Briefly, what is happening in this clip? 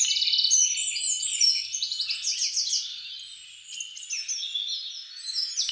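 Many birds chirping and singing over one another in a dense chorus, with a thin held whistle note now and then.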